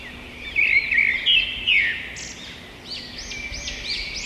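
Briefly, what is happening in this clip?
Birds chirping.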